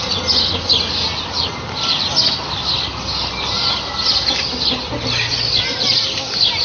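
Young chickens peeping: a steady run of short, high, falling peeps, two or three a second.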